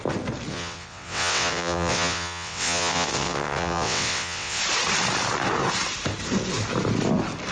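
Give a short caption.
A soaked yellow sponge squeezed and kneaded by gloved hands in a sink of thick cleaner suds.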